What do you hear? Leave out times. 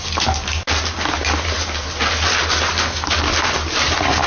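Cotton de Tulear puppies moving about and playing on spread newspaper: a constant run of short paper rustles and small paw taps.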